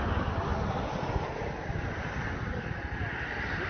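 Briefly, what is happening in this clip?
Road traffic on the bridge deck running steadily.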